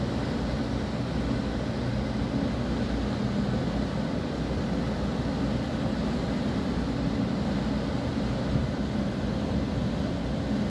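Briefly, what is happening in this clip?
Steady low drone of a ship's engines and propeller, with the rushing noise of the wake churning behind the stern.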